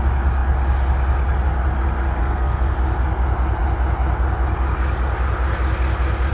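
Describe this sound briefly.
Pakistan Railways ZCU-30 diesel-electric locomotive idling at a standstill: a steady low rumble with a fast, even pulse and a hiss above it. It grows gradually louder.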